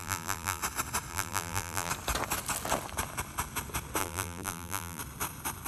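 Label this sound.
firework fountain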